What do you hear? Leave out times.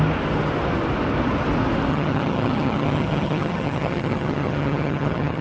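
City street traffic: steady road noise from passing cars.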